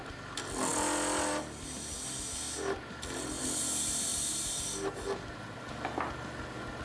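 Small lathe running steadily while a turning tool cuts into a spinning acrylic duck call insert: two long hissing cuts, about a second and nearly two seconds long, with shorter scrapes between and after, as the lanyard groove diameter is turned down.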